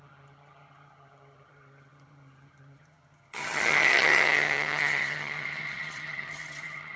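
Cars driving on the Nürburgring Nordschleife. For about four seconds a single engine holds a steady note. Then a much louder car arrives suddenly and passes with a high whine over its engine noise, loudest about a second later and then fading.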